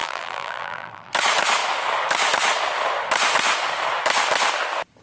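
A string of handgun shots, mostly in quick pairs about a second apart, each with a ringing echo after it. The firing stops about four and a half seconds in.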